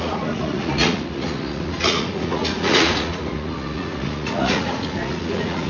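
Restaurant dining-room noise: background chatter over a steady low rumble, with several short scrapes and clinks of a metal fork and knife on a ceramic plate.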